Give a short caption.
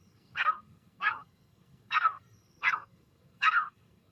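Grey francolin calling.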